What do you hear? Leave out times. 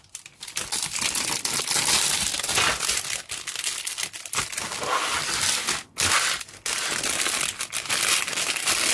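Clear plastic bags holding grey plastic kit parts crinkling and rustling as they are handled and laid down.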